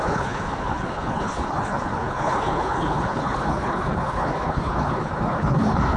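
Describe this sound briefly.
Steady city traffic and road noise, heard from inside a moving car.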